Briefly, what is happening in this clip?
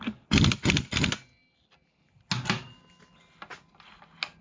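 Husky impact wrench hammering the clutch hub nut of a Yamaha YFZ450R engine tight, in two loud bursts.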